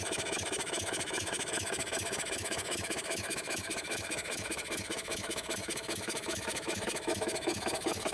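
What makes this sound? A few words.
model engine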